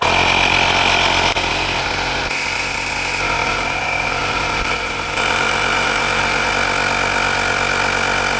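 AUTLEAD C5 12-volt portable tire inflator running steadily under load, pumping a dually RV tire up toward 61 psi as the pressure climbs past 51. It stops suddenly near the end.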